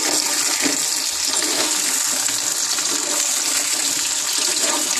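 Brinjal, drumstick, shallot and garlic pieces sizzling steadily in hot oil in an earthenware pot as they are sautéed.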